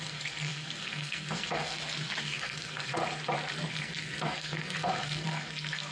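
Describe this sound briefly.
Chicken drumsticks shallow-frying in hot oil, a steady sizzle.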